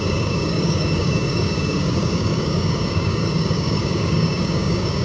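Jet aircraft at the gates idling: a steady high whine over a low rumble that does not change.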